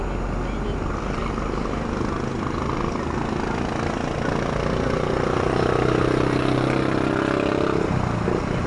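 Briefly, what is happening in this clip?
Engine and road noise heard from inside a moving vehicle.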